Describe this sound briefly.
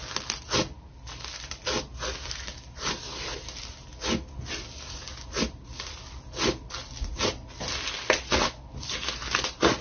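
Fluffy clay slime being pressed and patted by hand on a table.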